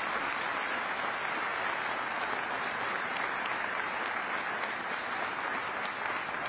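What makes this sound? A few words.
applause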